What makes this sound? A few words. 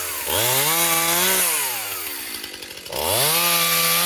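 chainsaw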